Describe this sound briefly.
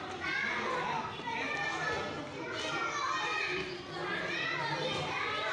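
Many young children's voices chattering and calling out over one another without a pause.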